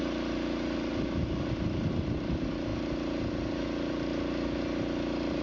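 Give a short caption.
Small engine of a homemade band sawmill running steadily while its band saw blade cuts through a pine log.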